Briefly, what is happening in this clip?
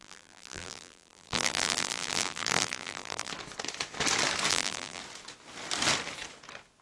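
Crunching and rustling from someone moving about, in two long bouts.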